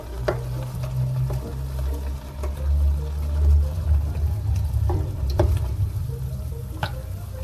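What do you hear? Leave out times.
Pieces of veal shank being turned and stirred by hand in tomato sauce in a stainless steel pot, the sauce squelching and faintly sizzling. A few sharp clicks against the pot.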